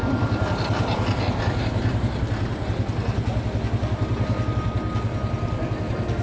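Motorcycle engine running steadily at low revs, with a quick, even pulse.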